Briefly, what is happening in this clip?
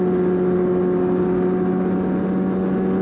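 Suzuki GSX-R1000 motorcycle's inline-four engine running at a steady high note under way.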